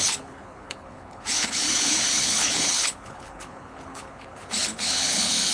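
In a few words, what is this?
cordless drill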